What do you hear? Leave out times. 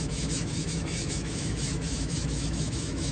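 Fine-grit sandpaper rubbed by hand back and forth along a wooden shovel handle.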